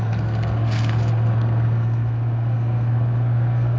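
Steady low hum of a car's cabin while driving, with a brief rustle about a second in.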